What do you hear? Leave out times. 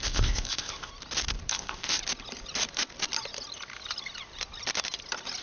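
Irregular sharp metal clinks and taps as a cordless impact tool and its socket are handled and set against the bolts of a CV axle's inner flange, without the tool running.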